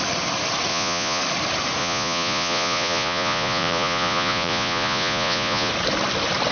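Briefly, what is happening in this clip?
Mountain stream spilling down a small cascade over mossy rocks, a steady rush and splash of water.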